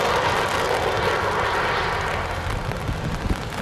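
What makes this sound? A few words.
jet engine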